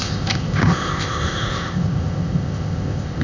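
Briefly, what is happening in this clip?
A small FPV drone's brushless motors whining.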